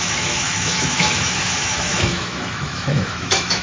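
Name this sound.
faucet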